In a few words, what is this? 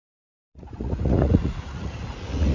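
pickup truck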